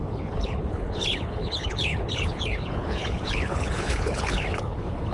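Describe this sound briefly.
Steady wash of sea water lapping at the shore.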